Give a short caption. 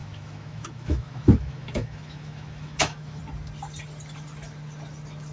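Scattered plastic clicks and knocks from a diesel Mercedes Sprinter's in-tank fuel pump assembly, handled and worked loose from the tank opening.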